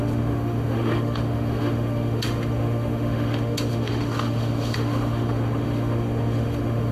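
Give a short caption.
Pomegranate seeds being eaten: a metal spoon clicks against the bowl now and then, with soft crunchy chewing in between.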